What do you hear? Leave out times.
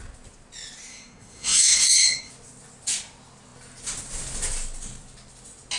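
Sun conures screeching.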